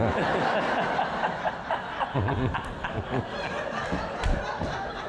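Audience laughter breaking out suddenly in a hall, mixed with the laughing of the two people on stage, slowly easing off.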